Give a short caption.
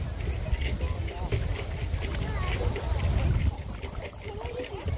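Wind buffeting the microphone with a gusty low rumble, over scattered background voices.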